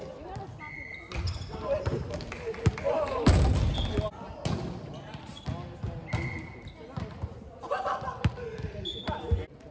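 Volleyball game sounds: a ball being struck and bouncing on the court, with players' voices and shouts and a few short high sneaker squeaks on the wooden floor, echoing in the sports hall. The loudest hit comes about three seconds in.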